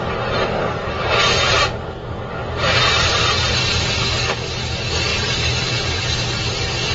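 Oxy-fuel cutting torch hissing as it cuts through a steel wheel frame, throwing sparks. The hiss drops out for about a second around two seconds in, then comes back louder.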